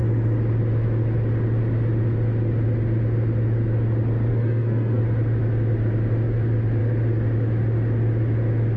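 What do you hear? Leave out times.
Diamond DA40's piston engine and propeller droning steadily in cruise, heard from inside the cockpit.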